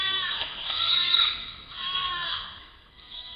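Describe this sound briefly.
An animal calling.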